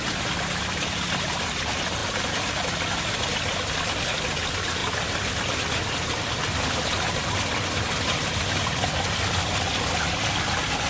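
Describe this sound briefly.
Water trickling steadily in an aquaponics system.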